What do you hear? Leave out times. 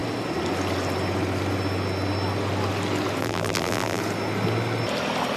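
Outboard boat motors idling, a steady low hum, with water lapping and splashing around the boats; the hum and wash change abruptly a few times.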